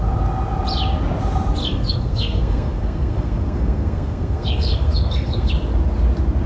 Short clip on my iPhone of chickadees in a tree on my street in Vancouver. Skytrain is way off in the distance briefly